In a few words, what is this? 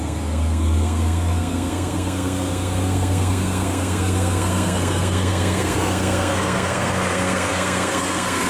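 diesel train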